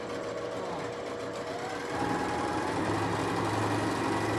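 Singer domestic sewing machine running steadily, stitching a seam through quilted fabric and lining. About two seconds in its tone shifts and it gets a little louder.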